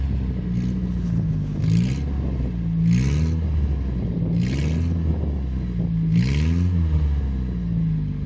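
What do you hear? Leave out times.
A 1991 Ford Ranger two-wheel-drive pickup's engine revved again and again, about a dozen times, each rev rising and falling in pitch, with a short hiss at the top of each rev as the driven wheels spin in deep icy snow: the truck is stuck and is being rocked to get it free.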